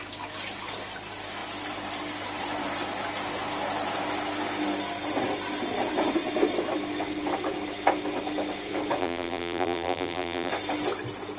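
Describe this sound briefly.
Bosch Maxx 6 washing machine's drain pump running, emptying the wash water before the spin.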